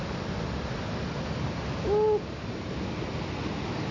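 Mountain stream cascading over boulders into a pool, a steady rush of white water running high after recent rain. About two seconds in, a short single-note call rises and falls once, louder than the water.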